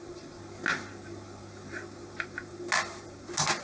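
Handling noise from test leads being let go of on a workbench: four sharp clicks, one about a second in, one near three seconds and a quick pair near the end, with fainter ticks between them. A faint steady hum runs underneath.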